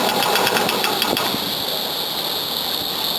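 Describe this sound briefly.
Electric winch on a boat-mounted davit running steadily with a fast mechanical whirr as it hoists a loaded rescue basket out of the water.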